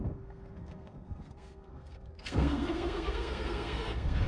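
1953 Chevrolet panel truck's inline six cranking on the starter about two and a half seconds in and catching near the end. It is being started with the carburettor choke closed by hand, because the choke cable is not connected.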